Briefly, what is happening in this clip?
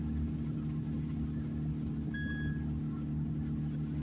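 Steady engine and tyre hum heard inside a car's cabin while driving at an even speed.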